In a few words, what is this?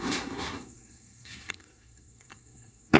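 footsteps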